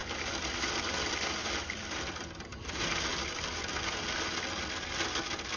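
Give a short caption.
Heavy hurricane rain and gusting wind, a dense noise that swells and eases in waves.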